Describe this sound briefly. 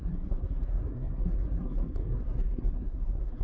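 A car driving along, its engine and tyres making a steady low rumble.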